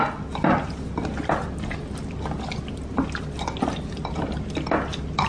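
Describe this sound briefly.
Hand mixing seasoned raw catfish pieces in a glass bowl.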